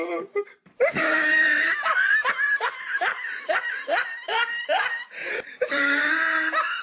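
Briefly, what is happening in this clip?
A person laughing heartily.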